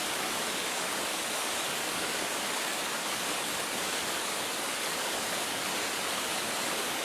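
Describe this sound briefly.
Small waterfall spilling in thin sheets over a rock ledge and splashing onto the boulders below: a steady, even rush of falling water.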